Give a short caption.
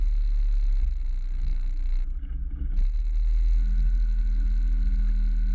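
35 hp Evinrude outboard running at speed, mixed with heavy wind buffeting on the microphone and the hull knocking through the chop.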